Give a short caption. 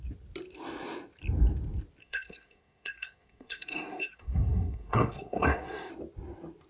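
Close chewing of instant noodles and bacon in separate bouts with short pauses.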